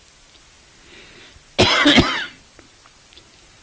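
A man gives a short, loud cough close to the microphone about two seconds in, in two quick bursts.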